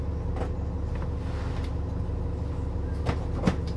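New Flyer XDE60 articulated hybrid bus running steadily, its Cummins ISL9 diesel and Allison H50 EP hybrid drive making a low hum heard from inside the bus. Two short sharp knocks come about three seconds in, half a second apart, the second one the louder.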